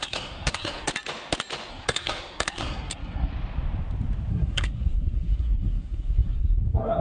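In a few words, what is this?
rifle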